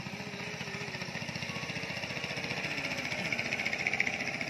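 A small engine running with a fast, steady beat, growing louder about four seconds in, then easing.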